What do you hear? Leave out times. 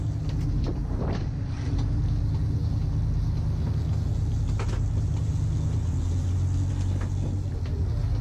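Fishing boat's engines droning steadily under way, with wind buffeting the microphone. A few short knocks stand out over the drone.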